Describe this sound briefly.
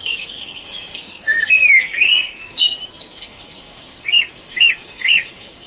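Birds calling.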